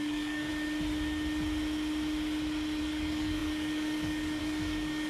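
Wet/dry shop vacuum running at full speed, its motor holding a steady pitch over a rush of air, as it sucks the air out of a plastic bag sealed around a microwave.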